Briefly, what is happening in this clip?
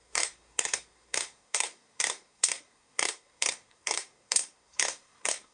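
Rebuilt Chevy HEI distributor firing its spark as its shaft is turned by hand.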